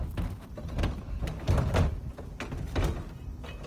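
Hand-held toy sparkler fizzing, with irregular sharp crackles.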